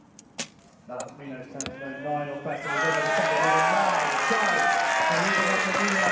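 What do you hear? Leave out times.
A recurve bow shot.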